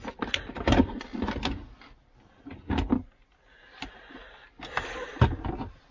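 Plastic clicks, knocks and rattles as a Volvo V70's air-conditioning and heater control panel is pried loose from its clips and lifted out of the dashboard centre console.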